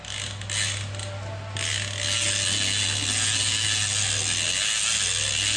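Okuma Cavalla 5NII lever drag reel being cranked by hand, giving a fast ratcheting click: a few short turns at first, then a steady run of clicking for about four seconds, then a couple more short turns near the end.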